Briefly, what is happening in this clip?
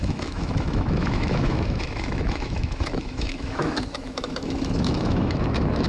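Mountain bike rolling fast down a dirt trail: wind rushing over the microphone and tyre rumble, with frequent sharp clicks and rattles from the bike over the rough ground.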